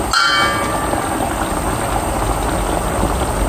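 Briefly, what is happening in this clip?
Chicken asado sauce simmering and bubbling in a pot, a steady low bubbling hiss.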